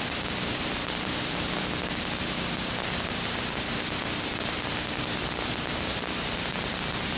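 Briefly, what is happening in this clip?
Steady hiss with a faint low hum and scattered small clicks and crackles: the noise floor of a videotape transfer carrying no recorded sound.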